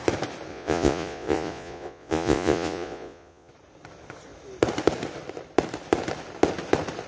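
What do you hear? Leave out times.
Fireworks display going off overhead: rapid runs of sharp bangs and crackling, coming in clusters with a few short lulls.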